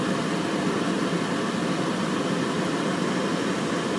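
Steady outdoor background noise: a constant rushing hum with no distinct events.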